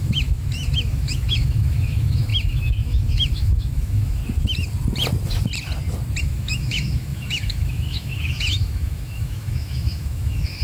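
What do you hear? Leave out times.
Birds chirping: many short high chirps in quick succession throughout, over a steady low rumble.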